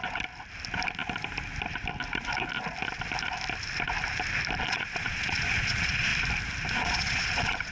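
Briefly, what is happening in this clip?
Skis scraping and hissing over snow while skiing downhill, mixed with wind rushing over the microphone, full of irregular scrapes and knocks.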